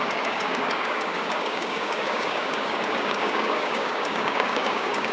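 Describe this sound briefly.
A 7¼-inch gauge miniature railway train running along the track, heard from the footplate: a steady rumble of wheels on rail with a continual patter of clicks over the rail joints.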